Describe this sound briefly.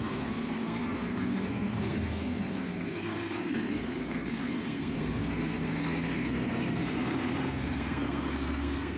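Compressed air hissing steadily through a hopper spray gun as it sprays textured plaster onto a wall, over a motor running underneath.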